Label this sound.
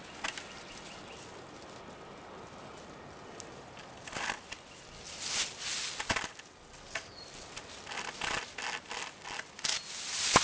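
rope chainsaw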